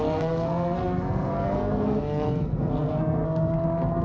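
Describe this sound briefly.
Racing car's engine heard close up from its rear deck, accelerating hard through the gears.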